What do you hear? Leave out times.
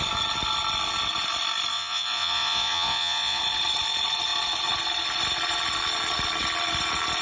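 Bosch GWS 900-100S variable-speed angle grinder with a 4-inch turbo diamond blade starting up and cutting ceramic tile. Its motor whine rises in pitch and falls back again.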